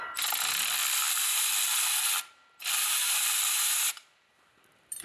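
Cordless 3/8-inch ratchet running in two spells, about two seconds and then just over a second, backing out the weight pin bolts on a snowmobile's P22 primary clutch. A few sharp metallic clicks follow near the end.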